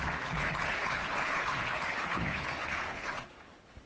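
Audience applauding, then stopping abruptly about three and a half seconds in.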